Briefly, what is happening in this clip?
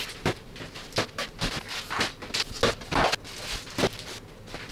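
Plastic-wrapped diaper packs and cardboard diaper boxes being handled and set down: rustling with scattered knocks.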